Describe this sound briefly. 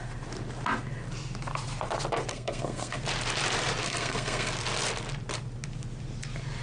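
Rustling and crinkling of material being handled.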